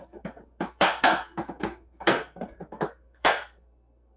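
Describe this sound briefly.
Boxes of aluminium foil sheets, a plastic bin and plastic bags being shifted about on a cupboard shelf: a quick run of knocks, clatters and rustles.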